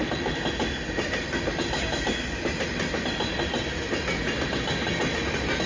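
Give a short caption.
Freight cars of a Union Pacific manifest train rolling steadily past over a grade crossing: a continuous rumble with the clickety-clack of steel wheels over the rails.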